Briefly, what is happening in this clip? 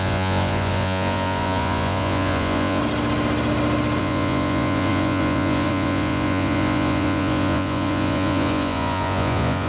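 Engine of a 1973 International Paystar 5000 pressure digger truck running steadily.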